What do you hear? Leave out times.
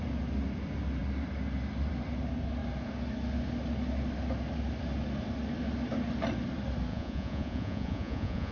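Crawler bulldozer's diesel engine running steadily, with the tracks clanking and several sharp metal clanks scattered through.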